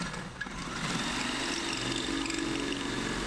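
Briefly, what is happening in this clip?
Cordless drill running, boring into dry reef rock with a masonry bit.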